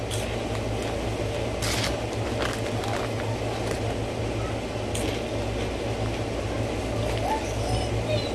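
A few faint crunches of a man chewing a crunchy corn-and-potato snack over a steady low room hum.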